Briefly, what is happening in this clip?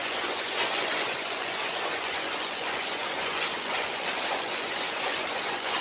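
Heavy rain mixed with hail pelting down, a dense steady hiss flecked with small ticks.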